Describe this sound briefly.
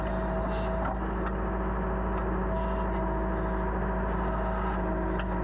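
Excavator's diesel engine running steadily while it digs dirt, with a whine that comes and goes as the arm and bucket work, and a few clunks.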